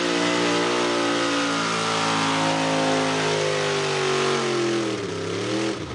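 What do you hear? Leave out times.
Ford pickup mega truck's engine pulling a weight-transfer sled.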